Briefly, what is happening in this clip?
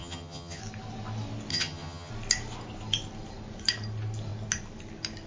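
Close-miked eating: a steel spoon clicking and scraping against a glass bowl of chickpea curry, with wet chewing and lip smacks.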